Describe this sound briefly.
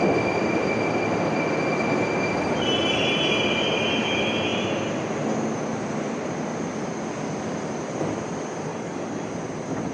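Moscow metro train running into the station: a loud rumble of wheels and running gear with a steady high whine.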